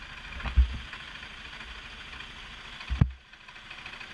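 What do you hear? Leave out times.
Four-stroke 270cc kart engines idling on the starting grid, heard from an onboard camera.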